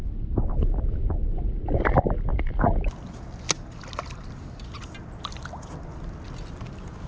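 Water splashing and sloshing around a camera held at the waterline as a hooked bass is brought up at the surface, with a heavy low rumble on the microphone. Just over halfway through it cuts abruptly to a quieter hiss with scattered light clicks.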